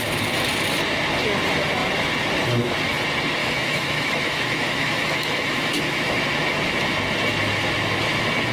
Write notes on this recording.
Sense of Place Audio for Audio Documentary Class